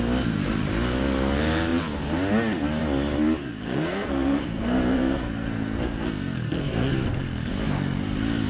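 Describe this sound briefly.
KTM SX 250F's four-stroke single-cylinder engine, heard from on board, revving up and dropping back over and over as the rider accelerates, shifts and rolls off around a motocross track.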